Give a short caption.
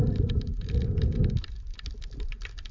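Underwater water noise picked up by a camera in its housing: a continuous wash dense with small clicks and crackles.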